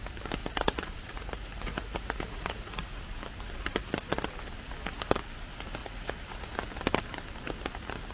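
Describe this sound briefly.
Steady heavy rain, with big drops tapping irregularly and densely on a clear plastic umbrella held overhead.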